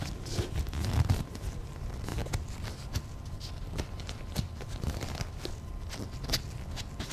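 Latex gloves crinkling and rustling as gloved fingers rub together close to a microphone: a quiet, continuous run of short crackles.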